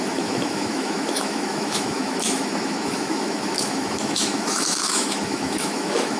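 A person chewing close to the microphone, with sharp crisp crunches from biting raw onion, thickest about five seconds in, over a steady faint hiss.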